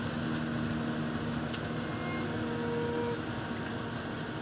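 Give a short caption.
Steady cabin noise of a jet airliner in flight: an even rush of engine and airflow noise with a constant low hum.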